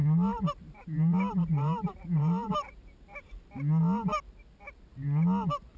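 Canada goose honks, one clean voice giving a series of calls about one a second, some in quick pairs. Each honk is a low note that breaks upward, the pattern of a goose call blown by a hunter in the blind.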